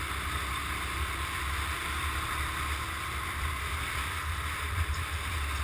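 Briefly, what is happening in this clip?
Motorcycle running on the road, heard from a camera mounted on the bike, with steady wind rush over the microphone.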